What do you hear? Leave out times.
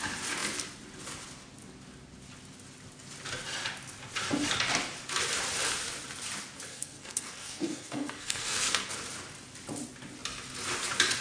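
Fiber rush, a twisted paper cord, rustling in irregular bursts as a loose coil of it is passed around a chair seat's rails and pulled through the weave. A faint steady hum runs underneath.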